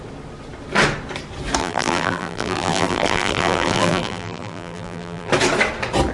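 Soft plastic packs of wet wipes being handled and set down in a cardboard box: plastic and cardboard rustling, with a few sharp knocks.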